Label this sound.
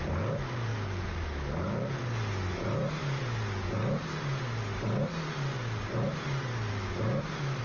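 car engine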